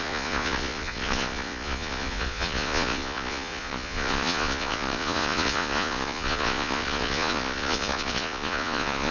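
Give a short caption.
Mountain bike descending a rough, stony track: tyres crunching over loose rock, with constant knocks and rattles from the bike as it is pounded over the stones, over a low wind rumble on the camera's microphone.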